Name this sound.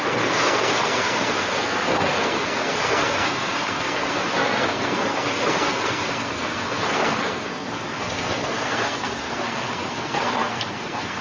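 waves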